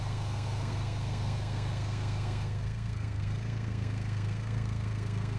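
Drain jetting machine's engine running steadily, with the hiss of high-pressure water jetting down the drain. About two and a half seconds in, the hiss drops away and the engine note changes.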